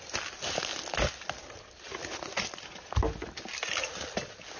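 An axe chopping firewood logs on a chopping block. There are two sharp strikes, about a second in and about three seconds in, with lighter knocks of wood being handled between them.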